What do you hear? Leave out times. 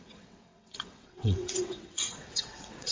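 A metal spoon and fork clinking and scraping against a plate while food is cut and scooped.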